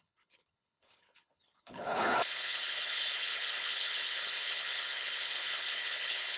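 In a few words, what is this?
wood lathe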